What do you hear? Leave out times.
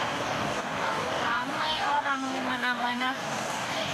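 Busy shopping-mall crowd hubbub: a steady wash of many people's chatter and movement.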